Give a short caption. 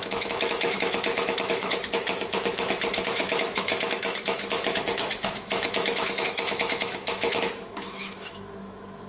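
Two metal spatulas chopping pomegranate seeds on a stainless-steel rolled-ice-cream cold plate: a long, fast run of sharp metal clacks, a stretch of scattered slower taps.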